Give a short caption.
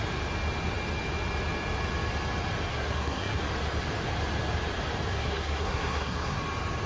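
Helicopter in flight heard from inside the cabin: a steady drone of engine and rotor with a few thin, steady high whines on top.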